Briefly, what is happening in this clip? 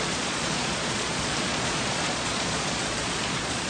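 Steady downpour of rain and small hail falling on the yard: an even hiss with faint fine pattering.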